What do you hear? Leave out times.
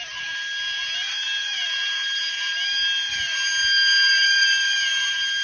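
DIY CNC router running.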